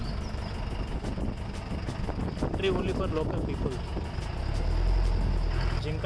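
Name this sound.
vehicle engine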